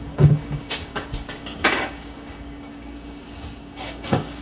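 Kitchen clatter: scattered knocks and clicks of bowls and containers being handled, busiest in the first two seconds and sparser after, over a steady faint hum.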